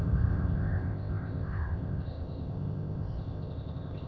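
Steady low outdoor rumble with a few short chirping bird calls in the first two seconds.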